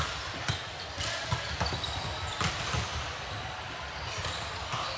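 Volleyballs being hit and bouncing on a gym floor: irregular sharp smacks, a few each second, over a steady low rumble of gym noise.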